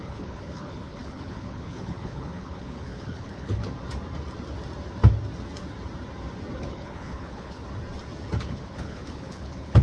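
Metal trays of a cabinet food dehydrator handled and slid into its racks while it is loaded with greens: four sharp knocks, two of them louder, over a steady rushing noise.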